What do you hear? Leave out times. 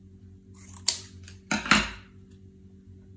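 Painting tools handled on the work surface: a few short scrapes and rustles.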